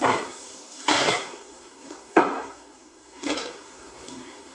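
Metal dinner plates clattering against each other as they are handled and stacked, about five separate knocks, the sharpest about two and a half seconds in.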